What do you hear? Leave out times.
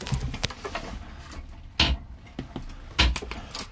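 Handling noise: irregular sharp clicks, knocks and rubbing as the camera is moved about and bumped against things, with a dozen or so separate knocks at uneven spacing.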